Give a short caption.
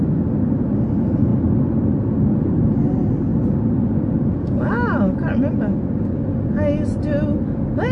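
Steady road and engine noise inside a moving car's cabin.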